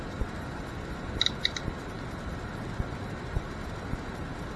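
Open-barrel crimping tool clicking as its jaws close on a bullet-connector terminal: a quick run of three or four sharp metallic clicks about one and a half seconds in, among light knocks from handling the tool and wire.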